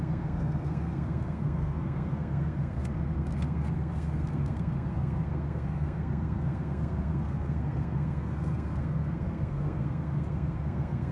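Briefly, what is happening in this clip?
Boeing 737-800 passenger cabin noise: the steady low drone of the engines and airflow, unchanging throughout. A few faint clicks and rustles come from the seat-back tray and the safety card being handled.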